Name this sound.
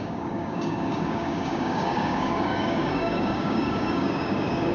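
metro train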